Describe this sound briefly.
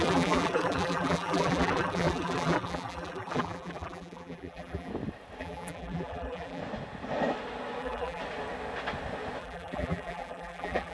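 Teesta-Torsa Express passenger coaches rushing past at close range, the wheels clattering over the rail joints in quick clicks with a heavy rush of air.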